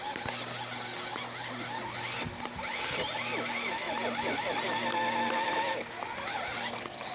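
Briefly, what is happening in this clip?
Toy radio-controlled truck's electric motor and plastic gears whirring with a high whine as it drives over grass, stopping and starting several times, with scattered clicks.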